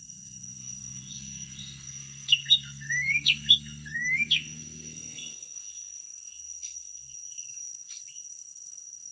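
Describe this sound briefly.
Common iora calling: clusters of short, sharp whistled notes that sweep down in pitch.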